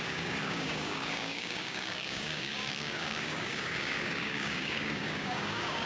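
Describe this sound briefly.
Several racing ATV (quad) engines running hard on a motocross track, their pitch rising and falling over and over as riders work the throttle.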